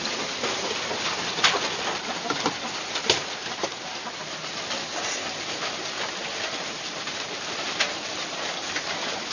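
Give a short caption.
Steady rain hiss.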